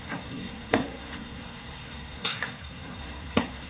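Metal spoon clinking and scraping against a metal wok while a frying mixture is stirred: about five sharp clinks at irregular intervals, the loudest about a second in.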